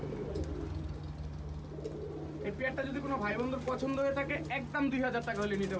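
Domestic pigeons cooing in their cages, softly at first and louder from about halfway through.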